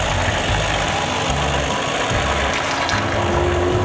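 Immersion blender running steadily, its motor and blade whirring as it purées vegetable soup in a steel pot.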